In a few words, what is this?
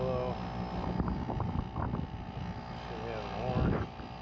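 condenser unit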